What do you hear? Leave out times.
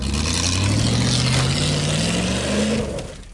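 Demolition derby car's engine idling.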